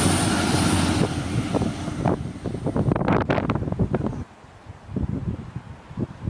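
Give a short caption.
A train running at the platform.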